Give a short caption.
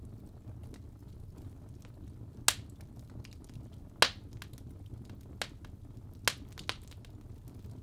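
Fire burning in a fireplace.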